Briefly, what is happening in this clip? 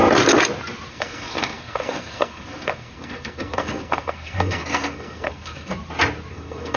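Small clicks and taps of a thin metal brake line being handled and fed along a car's underbody.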